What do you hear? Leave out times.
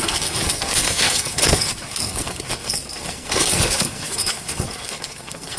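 A few irregular dull knocks over a steady background hiss.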